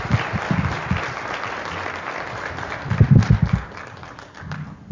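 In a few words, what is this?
applause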